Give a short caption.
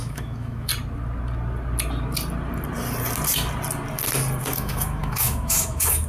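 Close-miked eating of green papaya salad.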